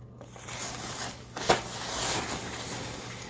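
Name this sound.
plastic bag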